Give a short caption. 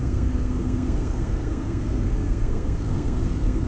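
Muni Metro Siemens LRV4 light rail car running through the subway tunnel, heard from inside the car: a steady low rumble of wheels on rail.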